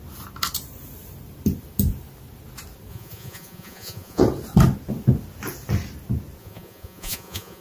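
Light clicks and knocks of a plastic DJI Mavic Air 2 drone and a small screwdriver being handled: a few isolated clicks, then a denser run of taps and thumps from about four and a half to six and a half seconds in.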